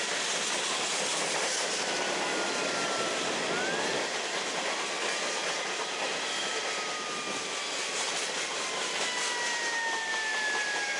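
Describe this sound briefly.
Freight cars of a long intermodal train rolling past close below, a steady rail and wheel rumble.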